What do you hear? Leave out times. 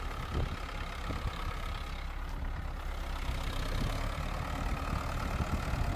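Zetor tractor's diesel engine running steadily close by as the tractor drives with its front loader raised, with small rises and falls in engine note.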